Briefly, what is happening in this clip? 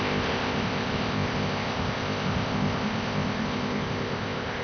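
SEPTA Silverliner IV electric commuter train running along the track and pulling away, a steady rumble of wheels on rail with a low electric hum that slowly fades.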